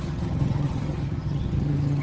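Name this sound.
vehicle engine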